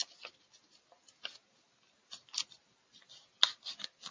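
Sheet of origami paper being folded and pressed by hand into a fish-base fold: faint, scattered crisp paper crackles and taps, the loudest about three and a half seconds in.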